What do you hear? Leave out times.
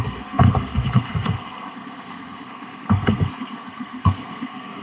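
Computer keyboard being typed on in irregular, unhurried keystrokes with short pauses between bursts, over a steady low hum.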